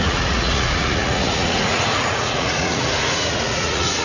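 Twin-engine jet airliner coming in low on final approach to land, its turbofan engines loud: a steady rush with a faint high whine above it.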